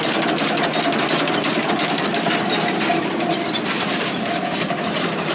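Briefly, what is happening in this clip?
Rumely OilPull 20-40 Model G tractor's two-cylinder engine running at a steady speed, with a fast, even beat of firing strokes.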